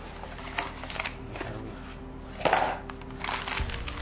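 Handling of a cardboard kit box and the plastic bag of wooden parts inside it: rustling with several light taps and knocks, the loudest about two-thirds of the way through.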